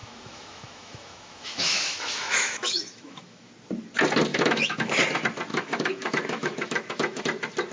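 Paws tapping and scratching rapidly against a glass door pane, a quick run of sharp scratches that starts about halfway through.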